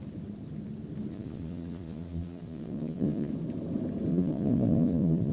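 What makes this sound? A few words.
thunder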